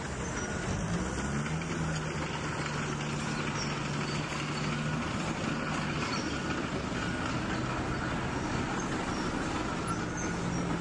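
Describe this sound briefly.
Construction-machinery engine sound running steadily, its pitch rising and falling as the machines work, with faint light clicks.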